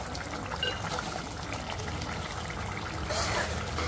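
Thick chana dal gravy bubbling and sizzling in an aluminium pot as a ladle stirs it, its excess water cooked off. The sound is a steady, even noise.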